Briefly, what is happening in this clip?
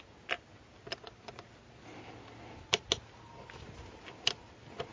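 Irregular sharp clicks and ticks as fuel hoses are pushed onto a new diesel fuel filter and their hose clamps fitted.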